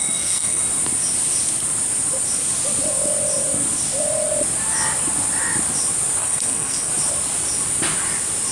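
A steady, high-pitched insect drone, with two short bird calls near the middle and a single sharp click about six and a half seconds in.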